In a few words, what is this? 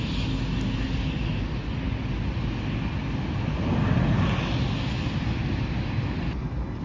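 vehicle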